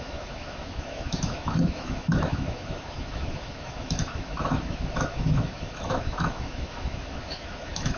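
Computer mouse clicking, about ten faint, irregularly spaced clicks over near silence.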